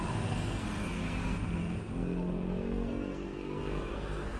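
A motor vehicle's engine passing close by on a city street, a steady engine note that falls a little in pitch as it goes past, over the general hum of traffic.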